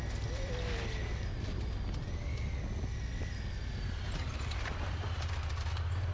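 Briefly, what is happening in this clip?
Side-by-side UTV engine running at a steady drone while driving, with a thin high whine on top.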